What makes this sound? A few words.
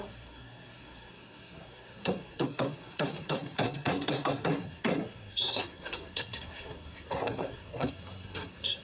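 hammer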